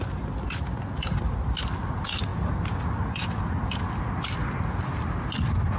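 Footsteps on a paved path: short crisp shoe scuffs at a steady walking pace of about two a second, over a low rumble, with a louder bump near the end.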